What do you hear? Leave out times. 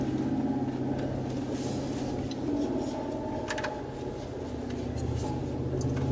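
Mercedes-Benz G500's twin-turbo V8 and tyres heard from inside the cabin while driving on a rough track: a steady low engine hum with scattered clicks and rattles.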